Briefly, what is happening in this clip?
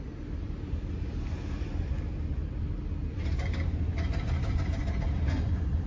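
Car cabin noise while driving.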